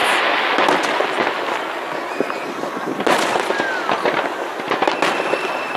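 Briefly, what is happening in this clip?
Aerial fireworks shells bursting in a large display, with sharp bangs and crackling over a hissing wash.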